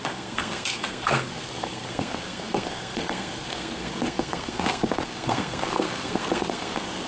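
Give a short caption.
Irregular knocks and clicks over a low hiss.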